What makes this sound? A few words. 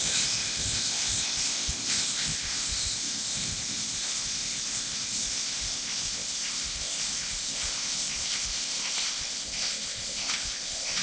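spray can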